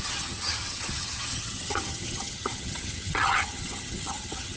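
Pork chorizo frying in a pan, sizzling steadily, while a utensil stirs it with a few clicks and scrapes against the pan. The loudest scrape comes about three and a half seconds in.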